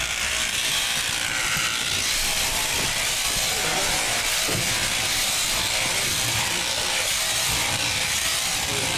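Electric sheep-shearing handpiece, driven by an overhead motor through a jointed down-tube shaft, running steadily as it cuts through a ewe's fleece.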